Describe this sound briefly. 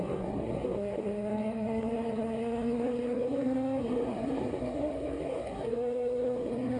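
Race car engine heard onboard at racing speed, its pitch climbing and falling several times as it accelerates and slows through the corners, with wind rushing over the microphone.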